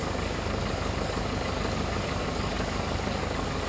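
Someca 715 tractor engine idling steadily, with an even, rapid low pulse.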